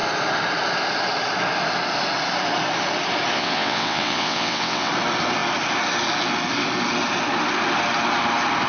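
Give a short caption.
Airbus A320-family airliner's twin jet engines running loudly and steadily as it rolls along the runway.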